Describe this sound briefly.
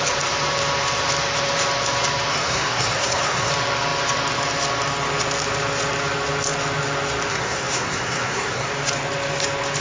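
Steady mechanical hum with several held tones from a large barn ventilation fan running, dotted with scattered light clicks.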